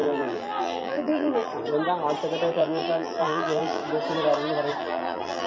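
Many voices talking over one another: the steady overlapping chatter of a group of people, with no one voice standing out.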